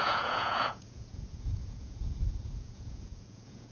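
A short soft hiss lasting about a second, then a quiet room with a few faint low bumps.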